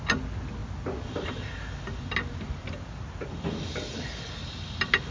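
Light metallic clicks and taps at uneven intervals from hand work on a 1926 Caterpillar Sixty tractor engine, with a short soft hiss about three and a half seconds in.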